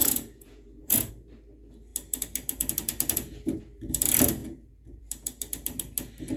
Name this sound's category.
Sound effects > Objects / House appliances